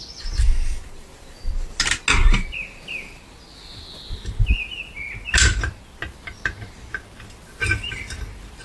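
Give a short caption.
Sharp metal clicks and knocks as a pointed tool and hands work the bearing cover loose on a vintage Miller mini air compressor's metal housing.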